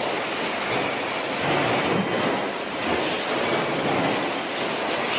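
Din of a stamping workshop: mechanical punch presses running, a continuous clattering machine noise with repeated knocks from the press strokes.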